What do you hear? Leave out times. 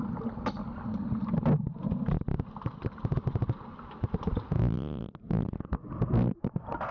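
Underwater sound in a swimming pool during an underwater hockey game, heard through a submerged camera.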